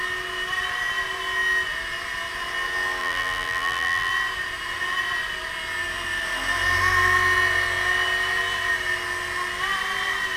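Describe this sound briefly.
Small electric RC helicopter (Blade) hovering: a steady high motor-and-rotor whine whose pitch wavers slightly up and down as the throttle is worked, with a few brief low rumbles.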